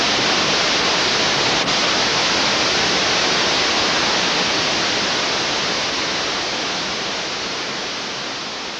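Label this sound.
noise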